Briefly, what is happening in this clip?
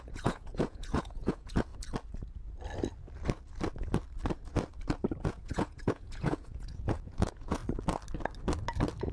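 Someone crunching and chewing mouthfuls of passion-fruit ice, a fast, unbroken run of crisp crunches with a few heavier bites.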